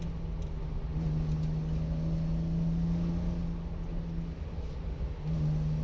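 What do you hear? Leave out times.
BMW E36 320i's 2.0-litre 24-valve straight-six pulling hard under racing load, heard from inside the car over road and wind noise.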